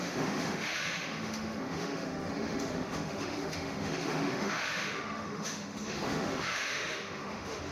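Food-packing line machinery running: a steady mechanical din with a hiss that swells every second or two.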